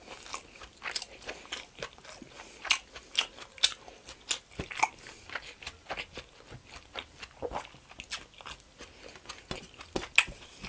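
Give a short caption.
A man chewing mouthfuls of rice and curry eaten by hand, with many short, sharp, wet mouth clicks and smacks at an irregular pace.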